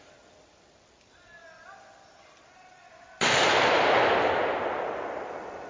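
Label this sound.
rifle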